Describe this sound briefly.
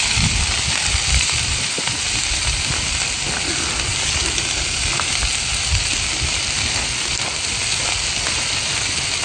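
Slices of country-style ham frying in a skillet over a campfire.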